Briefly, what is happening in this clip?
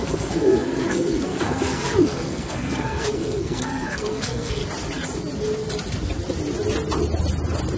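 A flock of white release doves (homing pigeons) cooing together, many soft warbling coos overlapping into a continuous murmur.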